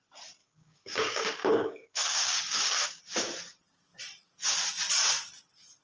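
Kitchen handling sounds. A bowl and a plastic blender jug are set down on the counter with a few knocks about a second in. Then come two short bursts of hiss-like noise, about two and a half seconds in and again near the end.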